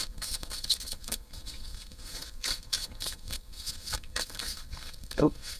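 A deck of tarot cards being shuffled by hand: a quick, uneven run of papery flicks and snaps.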